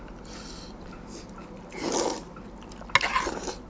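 A spoon lifting the liquid dressing of a Thai fried-egg salad and letting it drip and splash back onto the plate, in two short spells, with a sharp clink of the spoon against the plate just after three seconds in.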